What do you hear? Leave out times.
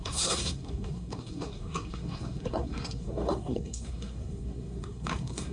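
Close, quiet mukbang-style eating of crispy honey-glazed fried chicken: scattered crunching and chewing clicks as the coating and the crunchy cartilage bits are bitten, with a few louder crunches.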